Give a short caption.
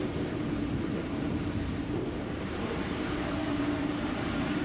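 Steady rumbling noise inside an airport jet bridge, with a low steady hum that drops out and comes back several times.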